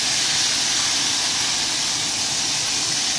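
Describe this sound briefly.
Pieces of fish frying in hot oil in a pan: a steady sizzle.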